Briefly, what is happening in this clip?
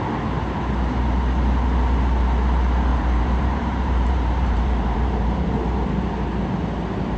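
Light-rail train heard from inside the car while running at speed, likely through a tunnel: a steady loud rumble and rush of wheels on rail.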